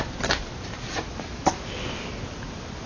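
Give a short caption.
Goddess Oracle deck cards being handled and dealt.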